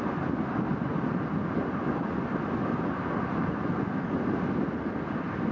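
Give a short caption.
A car pulling away from a standstill.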